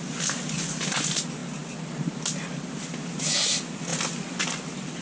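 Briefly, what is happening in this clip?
A handful of short scuffs and crunches of people moving about on snow-covered ice.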